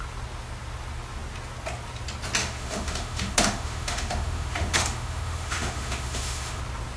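A cat's claws catching and scratching on the sisal rope of a cat-tree post as it climbs up onto a platform: a run of sharp scratchy clicks, the loudest about three and a half and five seconds in. A steady low hum runs underneath.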